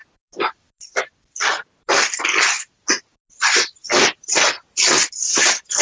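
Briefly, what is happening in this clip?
A person exercising, turning in place barefoot with arms swinging.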